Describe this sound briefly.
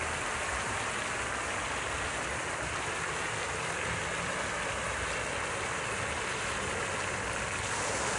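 Public fountain's water jets spraying and splashing down into the basin: a steady, even rush of falling water.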